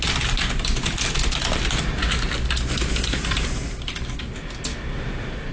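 Typing on a computer keyboard: a rapid run of key clicks that thins out near the end.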